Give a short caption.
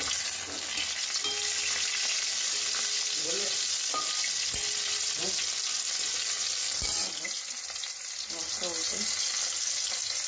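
Fish sizzling steadily as it fries in hot oil in a steel wok, with a metal spatula scraping the pan and knocking against it sharply a few times.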